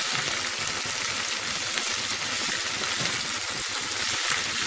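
Sliced onions sizzling steadily as they sauté in hot coconut oil in a nonstick pan, stirred now and then with a plastic slotted spatula.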